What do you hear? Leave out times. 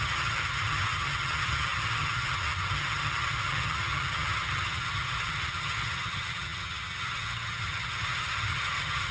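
Pipistrel Virus ultralight aircraft in flight: a steady engine and propeller drone under wind rushing over the tail-mounted camera.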